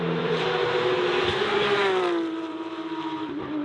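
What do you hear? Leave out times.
Porsche 911 GT3 Cup (992) race car's naturally aspirated flat-six revving hard on track, the engine note swinging up and down as it accelerates, shifts and brakes.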